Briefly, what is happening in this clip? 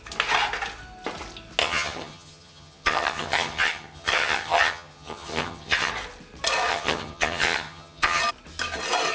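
Metal spoon stirring raw chicken and thick coconut masala paste in a large metal pan.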